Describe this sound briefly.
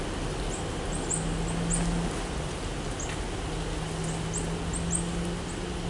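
Small birds giving high, thin chirps, short notes in loose series, over a steady background hiss and a faint low hum that comes and goes.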